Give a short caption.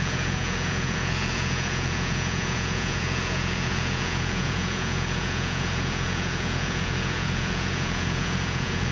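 Diesel locomotive engine idling: a loud, steady low hum that does not change.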